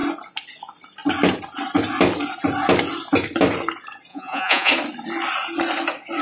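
Steel ladle stirring thick corn soup in a metal pot, clinking and knocking against the pot at irregular intervals while the soup sloshes.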